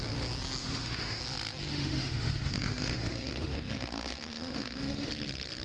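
Motocross motorcycle engines revving up and down as several bikes race over the dirt track, the pitch rising and falling with each throttle change.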